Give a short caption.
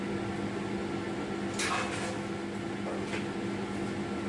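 Steady hum of a ventilation fan.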